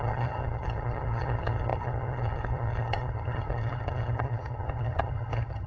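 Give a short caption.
Bicycle ride noise picked up by a handlebar-mounted GoPro Hero 4: a steady low wind-and-vibration rumble as the bike rolls along a paved path, with scattered small clicks and rattles from bumps.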